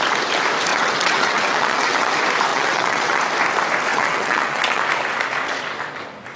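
A large seated audience applauding, many hands clapping together, dying away near the end.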